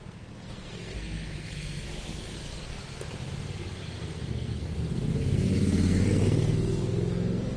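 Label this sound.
motorcycle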